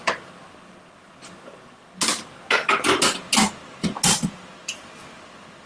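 Sharp plastic clicks and knocks as a white electric food chopper is loaded with herbs and its lid and bowl are fitted, a quick cluster of them in the middle. The chopper's motor is not yet running.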